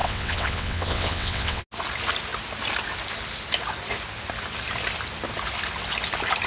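Stream water running, with splashing and swishing as hands stir genjer (yellow velvetleaf) greens in a woven bamboo basket held in the current. The sound cuts out for an instant about two seconds in.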